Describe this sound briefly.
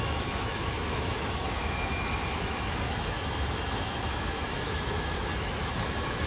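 Helicopter engine and rotor droning steadily, heard from inside the cabin.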